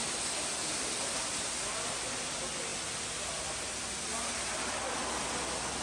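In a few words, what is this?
car wash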